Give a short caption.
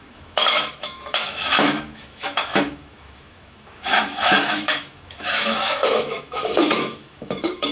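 Stainless steel lid put down onto a cooking pot again and again, each time a metallic clank with a short ring, some with a brief rattle as the lid settles on the rim.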